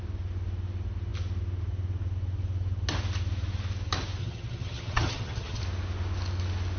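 A blade, likely a machete, chopping into nipa palm stems: three sharp chops about a second apart, after a fainter knock.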